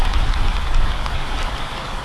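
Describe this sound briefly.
Outdoor wind rumbling on the microphone, an irregular low rumble with a faint hiss and a few faint scattered ticks.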